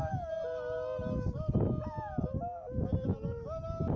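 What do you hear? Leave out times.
A dog howling in long, wavering notes along with a man chanting the call to prayer (adhan); the two voices often sound at the same time.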